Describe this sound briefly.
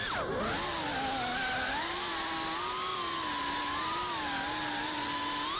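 FPV drone's brushless motors and propellers whining loudly over rushing air, heard from the camera on board.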